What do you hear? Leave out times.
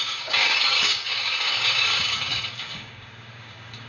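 Mechanical rattling, creaking and scraping of metal as a heavy steel hydraulic cylinder tube is handled.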